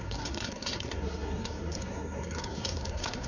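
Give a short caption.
Hands working a plastic funnel-type pheromone trap: scattered light clicks and plastic rustling.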